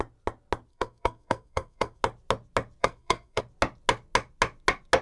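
Wood chisel struck by a mallet in a quick, even rhythm of about five blows a second, chopping out the waste between saw stop-cuts in a wooden bass guitar body.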